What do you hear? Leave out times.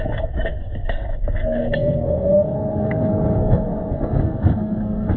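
Cordless robotic pool cleaner running on the pool floor, with a low rumble of water and scattered clicks.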